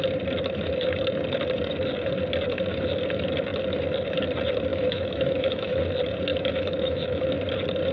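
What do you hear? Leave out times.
Steady wind and rolling noise from a camera travelling along a paved road.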